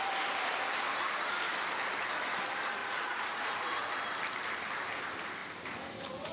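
Audience applauding, the clapping easing off a little near the end.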